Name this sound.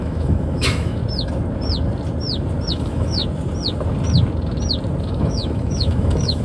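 chicken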